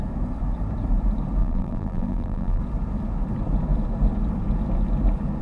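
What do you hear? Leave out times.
Car interior noise while driving: a steady engine drone with tyre and road rumble, heard inside the cabin.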